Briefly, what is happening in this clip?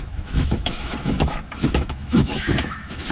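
Irregular clicking, rustling and knocking of a cable being pushed into a vehicle's headliner and plastic interior trim by hand.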